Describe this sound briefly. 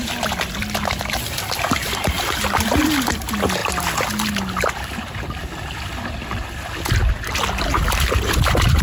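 A young dog wading and pawing in a shallow muddy puddle.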